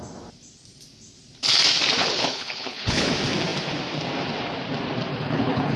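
Thunder from a close lightning strike. A low rumble fades, then about one and a half seconds in comes a sudden sharp crack, a second crack about a second and a half later, and a loud rolling rumble after.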